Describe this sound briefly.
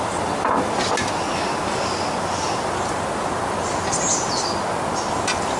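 Ladle and dishes clinking as soup is served from a stainless steel pot into porcelain bowls: about five short, sharp clinks with a brief ring.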